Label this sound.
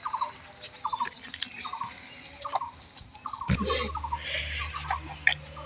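bird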